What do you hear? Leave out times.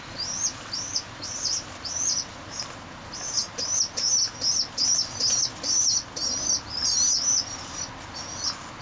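Feral pigeon squabs squeaking to beg for food.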